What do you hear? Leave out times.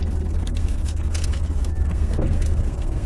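A car's engine and tyres heard from inside the cabin as it creeps forward at walking pace, a steady low rumble.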